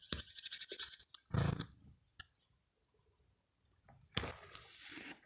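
Crunching and rustling handling noise as the camera is picked up and carried over snow, in two bursts, about half a second in and near the end, with a quiet gap between.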